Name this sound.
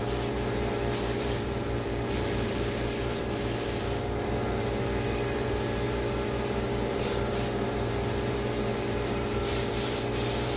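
paint sprayer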